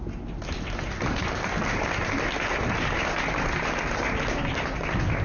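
Audience applauding a just-announced performer. The clapping builds over the first second or two, holds, and fades near the end.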